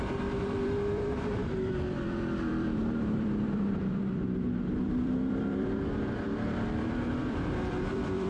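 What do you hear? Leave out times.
Race truck engine heard from inside the cab at racing speed.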